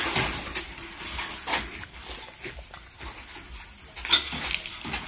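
Irregular metallic clanks, knocks and rattles of a wire-mesh gate and cage being handled, with the sharpest knocks about two seconds in and about four seconds in.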